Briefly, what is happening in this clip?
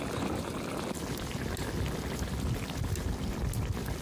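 Liquid bubbling and trickling steadily, with scattered clicks and pops.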